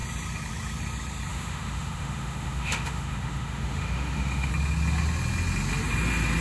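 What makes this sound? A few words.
excavator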